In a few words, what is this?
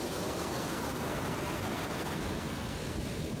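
ocean waves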